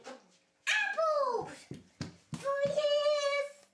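A young child singing: a high note that slides down about a second in, then one long held note near the end.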